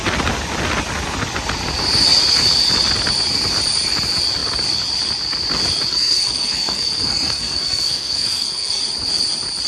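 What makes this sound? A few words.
train wheels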